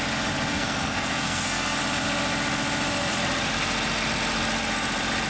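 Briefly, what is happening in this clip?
Kubota B21 compact tractor-loader-backhoe's three-cylinder diesel engine running steadily, its note shifting briefly a few times as the loader is worked.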